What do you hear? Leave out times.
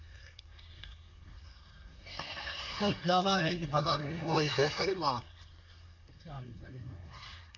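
Goats bleating.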